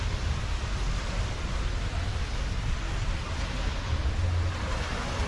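Steady wash of small waves breaking on the shore, with wind rumbling and buffeting on the microphone.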